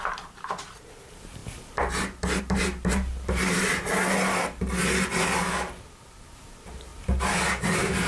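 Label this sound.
pastel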